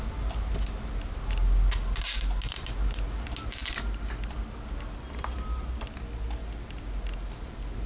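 Thin plastic protective film being peeled off a new iPhone 3GS and crumpled in the hand, crackling in a cluster of short bursts about two to four seconds in, then quieter handling.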